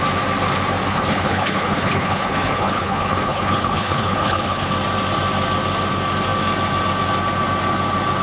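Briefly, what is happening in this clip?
Belt-driven wheat thresher running steadily while threshing mustard, powered off the pulley of a New Holland Fiat 480 tractor whose diesel engine hums beneath it. A steady high whine sits over the machinery's even rushing noise.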